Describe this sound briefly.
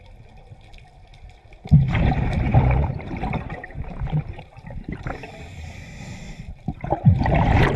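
Scuba diver breathing through a regulator underwater.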